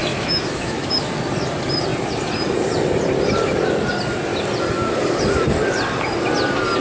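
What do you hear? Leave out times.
Diesel locomotive approaching slowly at a distance.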